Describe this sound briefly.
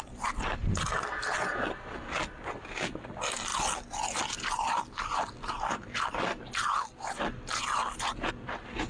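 Close-miked biting and chewing of flaky refrozen freezer frost.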